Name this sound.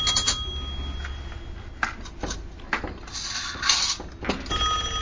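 telephone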